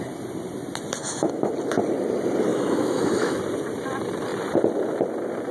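Fireworks popping in the distance: a quick run of sharp pops about a second in, and a few more near the end, over a steady background hiss.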